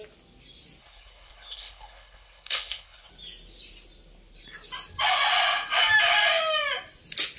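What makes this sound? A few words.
rooster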